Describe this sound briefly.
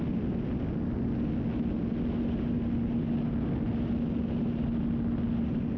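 Electric motor and propeller of an FMS 1300mm PA-18 Super Cub RC plane in flight.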